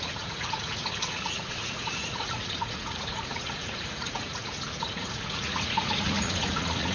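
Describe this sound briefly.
Small garden water feature trickling and dripping steadily, under a low steady hum.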